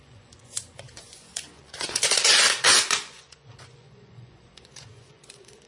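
Packing material being handled: a few light clicks, then a loud crackling rustle lasting about a second, with a brief break in the middle.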